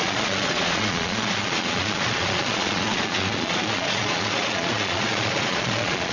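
Model electric locomotive pulling a train of coaches along model railway track: a steady rushing noise of wheels on rails with a low motor hum.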